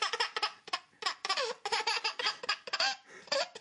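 Baby laughing hard in quick high-pitched bursts, about two a second, each one sliding up and down in pitch.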